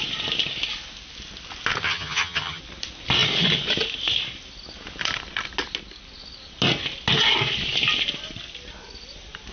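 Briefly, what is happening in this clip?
Metal spatula scraping and clinking against an iron wok of stir-fried spare ribs, with some sizzling.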